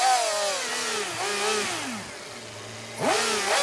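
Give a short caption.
BMW E36 323i's 2.5-litre straight-six running.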